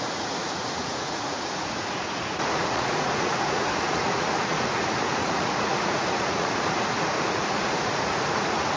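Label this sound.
creek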